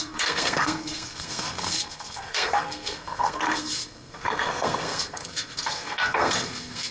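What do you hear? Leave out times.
Segmented magnesium anode rod clinking and rattling against the water heater's threaded port as it is fed down into the tank: irregular sharp metallic clinks, some in quick clusters.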